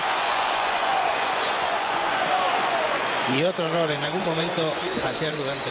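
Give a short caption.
Tennis rally.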